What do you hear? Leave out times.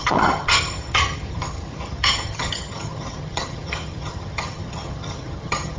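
Metal floor-lamp pole sections being screwed together by hand: a string of light metallic ticks and clicks as the threaded joint turns.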